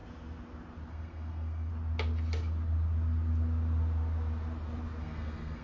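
A steady low hum that swells through the middle, with two light clinks about two seconds in, a third of a second apart: a metal spoon knocking against the blender jar or plate as avocado sauce is spooned out.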